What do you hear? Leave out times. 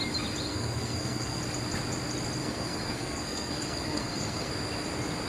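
Wetland ambience.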